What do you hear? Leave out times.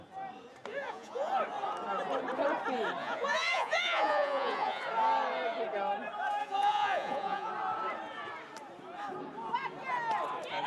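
Several voices shouting and calling out over one another, sideline spectators and players during a rugby match, with no clear words standing out.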